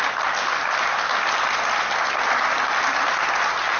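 Audience applauding steadily in a hall.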